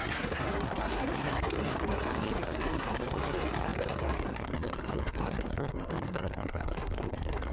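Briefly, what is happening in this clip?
Wind rushing over the microphone of a phone carried on a moving motorbike, mixed with engine and road noise.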